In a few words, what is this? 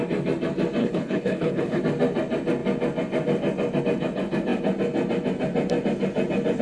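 engine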